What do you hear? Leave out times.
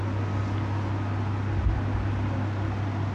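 A steady low hum under an even, fan-like rushing noise.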